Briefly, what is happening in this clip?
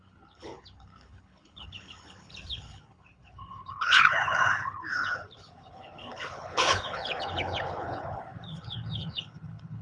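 Chickens calling: many short, high chirps scattered throughout, with a few louder calls.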